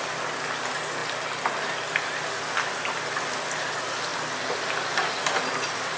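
Vegetable rolls deep-frying in hot oil in a kadai: a steady sizzling hiss with many small scattered pops and crackles.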